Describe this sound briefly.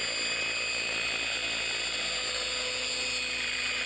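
Align T-Rex 600 radio-controlled helicopter hovering and flying low, its motor and rotor blades making a steady whine that swells slightly now and then. It is on a test flight after its vibration problems were repaired.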